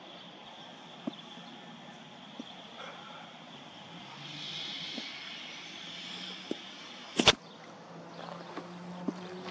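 A cricket bat striking the ball: one sharp crack about seven seconds in. Behind it, insects chirr steadily and high.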